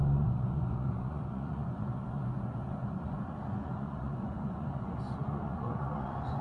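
Car engine and road noise heard from inside the cabin: a low engine drone, loudest at the start, fades within about a second into a steady rumble.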